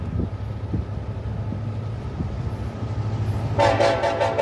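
Union Pacific diesel freight locomotive approaching with a steady low rumble, then sounding its horn: one loud chord lasting about a second near the end.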